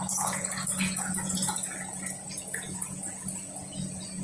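Water poured from a glass into an aluminium pressure cooker pot holding meat and whole spices, splashing irregularly, over a steady low hum.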